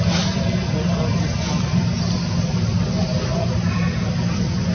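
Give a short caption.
A steady low rumble like an idling motor engine, with faint human voices over it.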